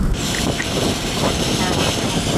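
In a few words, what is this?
wind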